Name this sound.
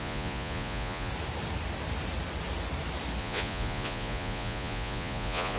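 slingshot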